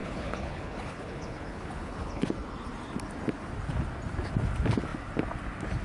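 Footsteps on an asphalt street: irregular short knocks over a steady outdoor background noise, coming more often in the second half.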